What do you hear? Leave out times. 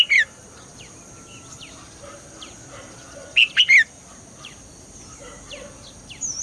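Red-whiskered bulbul calling.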